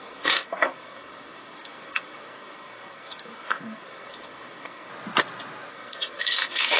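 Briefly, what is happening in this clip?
Hockey trading cards being handled: scattered sharp clicks and taps.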